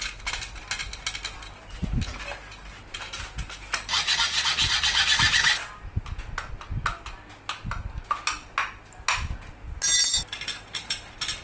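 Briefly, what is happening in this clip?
Hand work on metal drawer-slide rails: scattered clicks and clacks of the metal rail being handled in a wooden holder.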